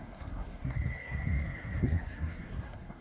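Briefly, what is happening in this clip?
A horse cantering on a dirt arena, its hoofbeats landing as dull thuds in a steady rhythm.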